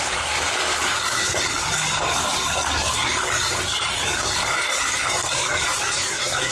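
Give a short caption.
Marinated chicken pieces deep-frying in hot oil.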